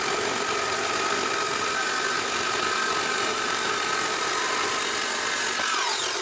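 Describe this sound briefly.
Abrasive chop saw cutting through flat steel bar: a loud, steady grinding of the disc in the metal.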